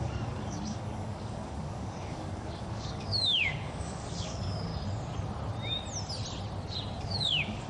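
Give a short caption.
Birdsong ambience: several birds giving short, sharp falling chirps and whistles over a steady low background rumble.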